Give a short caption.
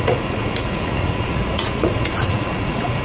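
Metal ladle clicking and clinking lightly against a stainless steel cooking pot several times while the contents are stirred, over a steady low hum.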